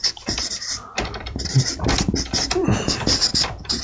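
Marker pen scratching and squeaking across flip chart paper in a series of short, irregular strokes as block letters are written.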